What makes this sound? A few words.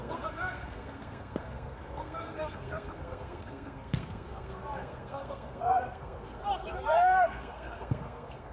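football match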